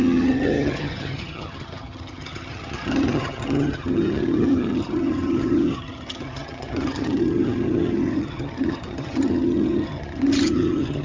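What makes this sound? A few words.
dirt bike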